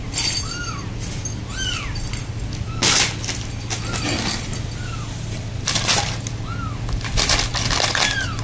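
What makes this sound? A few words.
kitten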